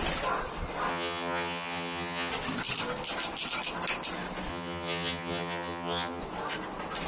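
Small songbirds in an aviary giving a quick run of about eight short, high chirps about two and a half seconds in, lasting about a second and a half, over a faint background.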